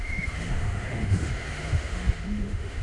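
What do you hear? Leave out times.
Wave-pool water sloshing and gurgling right against a floating camera as it dips under and bobs back up, a heavy, muffled low rumble.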